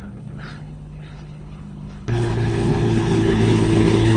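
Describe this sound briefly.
Car engine running loudly close by.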